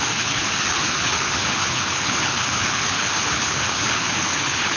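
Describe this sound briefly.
Steady rushing of river water pouring over a concrete weir, a continuous loud hiss with no breaks.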